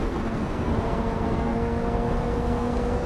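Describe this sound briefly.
Suzuki Hayabusa's inline-four engine with an aftermarket Racefit exhaust, heard from the rider's seat at highway speed.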